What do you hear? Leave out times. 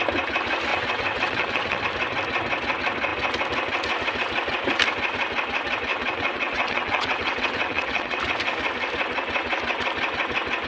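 Small boat engine of an outrigger fishing boat idling steadily with a rapid, even pulsing beat.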